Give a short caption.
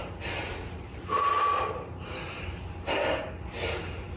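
A man breathing hard with each crunch.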